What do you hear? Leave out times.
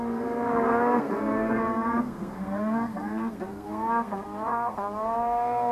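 Arctic Cat M1000 snowmobile's two-stroke twin engine running under load up a steep snow slope, its pitch wavering up and down as the throttle is worked, with brief dips several times.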